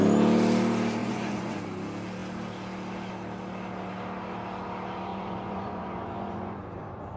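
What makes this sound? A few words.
race car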